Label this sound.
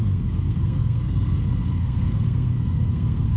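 motorcycle engine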